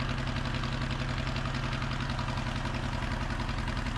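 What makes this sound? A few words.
pump engine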